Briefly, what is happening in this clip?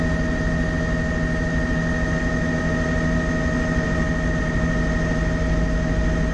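Helicopter in steady flight: constant engine and rotor noise, a low rumble under a high, unchanging whine.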